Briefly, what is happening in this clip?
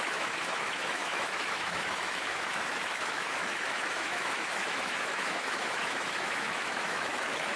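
Steady applause from a concert audience.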